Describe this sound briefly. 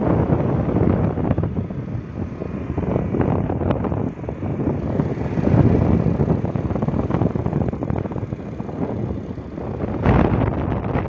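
Wind buffeting the microphone from a moving vehicle, a rough rushing noise that swells and dips, over the road noise of the vehicle's travel.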